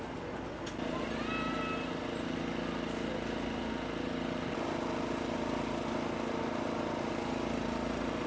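An engine running steadily at one constant speed, an even mechanical hum.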